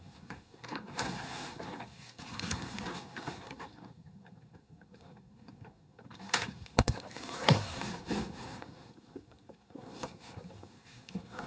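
Rustling and bumping as stowed gear and fabric are pushed about in a cluttered locker, with a few sharp knocks and clicks about six and a half to seven and a half seconds in.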